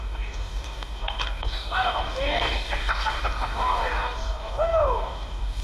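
Distant voices calling out several times, with two sharp snaps about a second in.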